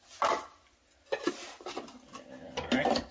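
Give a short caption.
Coffee gear being handled on a countertop: the grinder cup and a metal portafilter.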